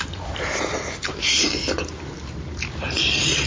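Two people chewing and smacking their lips as they eat rice and broccoli curry by hand, with a couple of sharp mouth clicks and short wet smacking bursts.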